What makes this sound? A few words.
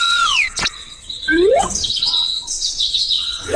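bird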